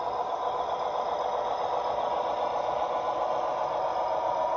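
Sound module of a Piko large-scale GE 25-ton diesel switcher playing a steady diesel engine sound as the model rolls along the track pushing a tank car, with light rattle from the wheels. The sound grows slowly louder as the locomotive comes closer.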